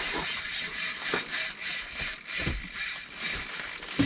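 A steady hiss with small irregular clicks and a few soft knocks throughout.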